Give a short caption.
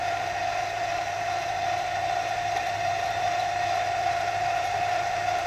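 Screw oil expeller, driven by a 3 hp electric motor through an inverter, running steadily while pressing mustard seed, with oil coming out.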